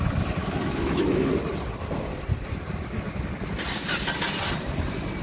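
City street traffic: a steady low rumble of passing vehicles, with a sharp hiss lasting about a second some three and a half seconds in.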